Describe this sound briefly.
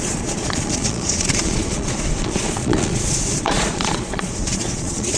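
Hands crumbling and squeezing lumps of damp, reused cement in a basin: soft gritty crunching with scattered sharp crackles.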